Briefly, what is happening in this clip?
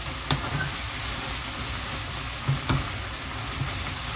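Young perilla leaf shoots sizzling as they are stir-fried in perilla oil in a nonstick frying pan. A wooden spatula stirs them.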